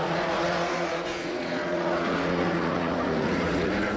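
Several bilcross race cars' engines running hard together, their pitches rising and falling against one another as the pack races through a corner on loose gravel.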